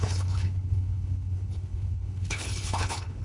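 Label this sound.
handling noise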